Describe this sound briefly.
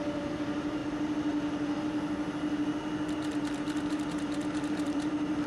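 Jet airliner engines running at taxi power: a steady drone with a strong, even low hum.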